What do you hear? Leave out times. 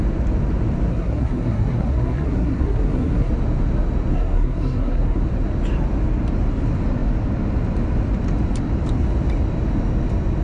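Steady cabin roar of an Airbus A321 descending on approach, engine and rushing-air noise heard from a front-row window seat, deep and unchanging in level.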